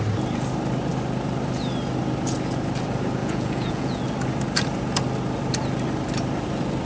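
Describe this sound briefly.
A steady low engine hum with scattered metallic clicks and clanks.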